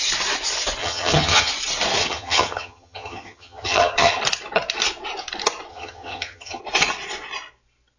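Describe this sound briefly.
Small cardboard box being handled and opened by hand: scraping and crinkling of its cardboard flaps, with a few sharp knocks.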